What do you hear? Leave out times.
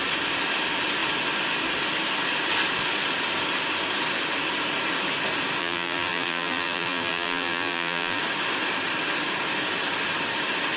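Turkey legs sizzling steadily in hot oil in a stainless steel pot, searing with onions and garlic.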